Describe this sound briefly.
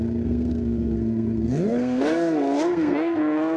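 Rally car engine revving hard, its pitch swinging quickly up and down with throttle blips and gear changes.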